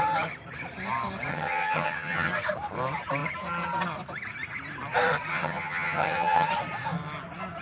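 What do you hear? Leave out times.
A flock of domestic geese honking, many calls overlapping one another in repeated bouts.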